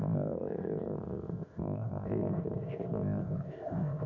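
Lions growling and snarling at close range, in two long, loud, rough bouts split by a brief break just under halfway through.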